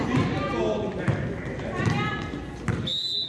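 Basketball being dribbled on a gym floor among voices, then a referee's whistle blows as one steady shrill tone for about half a second near the end.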